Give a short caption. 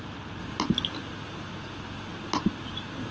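Computer mouse clicks, sharp and scattered over quiet room tone.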